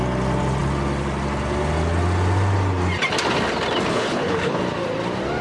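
Truck engine running hard with a steady rushing noise, as a vehicle works to get free of soft sand. The low engine note drops away a little before three seconds in, followed by a sharp knock, then a wavering note that rises and falls.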